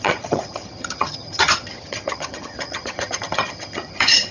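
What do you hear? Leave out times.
Wooden spatula scraping and knocking against a stainless steel mixing bowl as flour is stirred into a wet bread dough, in irregular short clicks.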